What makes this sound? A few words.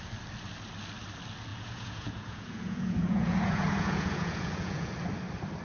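car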